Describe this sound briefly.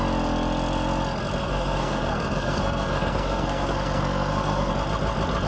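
Two-stroke motorized bicycle engine running under way through an expansion pipe with a silencer.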